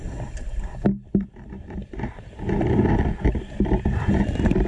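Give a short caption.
Scuba diver's regulator breathing heard underwater: long rumbling gushes of exhaled bubbles come in several stretches, with short quiet gaps between them.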